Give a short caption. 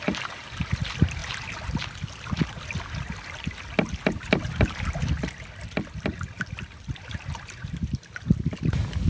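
Small waves slapping and lapping against the hulls of a Hobie Getaway catamaran as it sails through light chop: a rapid, uneven run of short slaps over a low wash of water.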